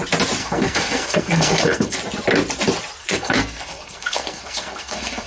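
Water poured into a dog's water bowl, splashing unevenly, with two sharp knocks about three seconds in.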